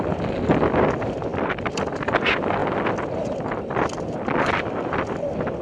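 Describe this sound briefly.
Mountain bike rattling and clattering down a rough dirt trail: many short knocks over steady tyre and wind noise.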